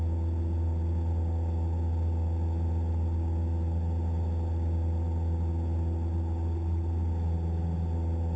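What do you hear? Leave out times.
Single-engine light aircraft's engine and propeller running steadily in flight, a loud, even drone heard from inside the cockpit.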